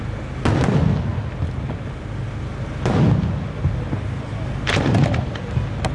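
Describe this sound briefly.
Aerial firework shells bursting in a display.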